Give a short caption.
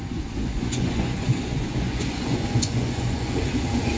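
A diesel locomotive running on its own, without carriages, on a shunting move, coming closer and getting steadily louder.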